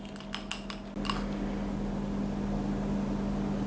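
Chopsticks clicking against a ceramic bowl while stirring natto, a few quick taps about half a second in. Under it a steady machine hum that gets clearly louder about a second in and stays on.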